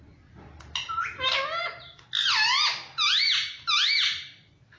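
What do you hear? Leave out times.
Indian ringneck parrot chattering.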